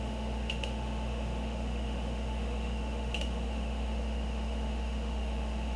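Computer mouse clicking, once about a second in and again after about three seconds, over a steady low electrical hum and hiss with a faint high whine.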